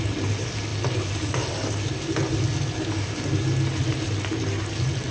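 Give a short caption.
Chopped onions, tomatoes and green chillies sizzling steadily in hot oil in a pan as the tomatoes cook down. A steel spoon stirring them gives an occasional scrape or tap.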